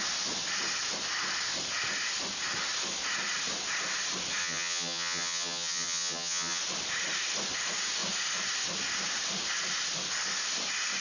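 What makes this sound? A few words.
locomotive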